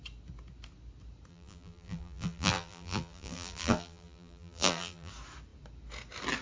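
A cardboard mailer being handled: faint taps at first, then a handful of sharp cardboard knocks and scrapes as it is picked up and turned over, with some rustling near the end.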